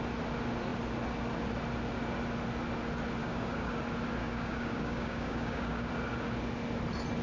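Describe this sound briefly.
Inside a passenger train car: the steady rumble and hum of the car running.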